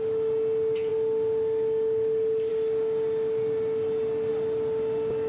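Megatherm 30-ton, 15 MW induction melting furnace running under power: a loud steady hum on one high pitch with a fainter overtone, over a hiss.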